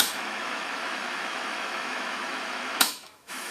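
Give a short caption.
Sony three-in-one stereo between songs: three sharp switch clicks from the unit, with a steady hiss from its speakers between them and a brief drop-out just after the third click.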